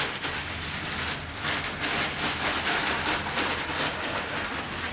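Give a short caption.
Crinkling and rustling of knee-length plastic boot covers as they are pulled on over shoes, in irregular bursts that come and go.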